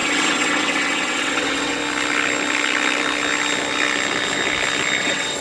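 Align T-rex 700E electric RC helicopter hovering in place under GPS position hold: a steady whine from its motor and rotors, holding an even pitch throughout.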